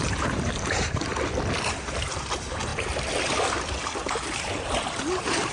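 Paddle strokes splashing in choppy lake water and small waves lapping against a paddle board, with wind buffeting the microphone.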